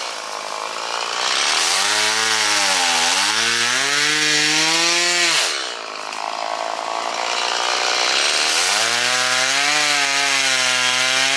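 Chainsaw run up to full throttle twice, each time for about four seconds, its pitch sagging and climbing back as it cuts through brush. It drops back to idle in between.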